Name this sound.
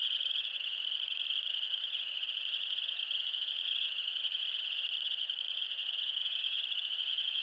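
frog chorus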